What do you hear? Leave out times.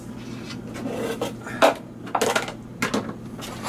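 43 Mauser brass cartridge cases clinking and rattling in a plastic colander as they are shaken in a pot of water to rinse out stainless steel tumbling pins.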